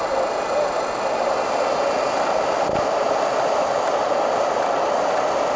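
Steady rush of a fast-flowing river, with a single short knock about three seconds in.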